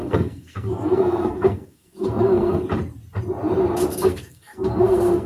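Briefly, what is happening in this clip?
Samsung front-loading washing machine in its wash cycle: the drum turning the wet laundry.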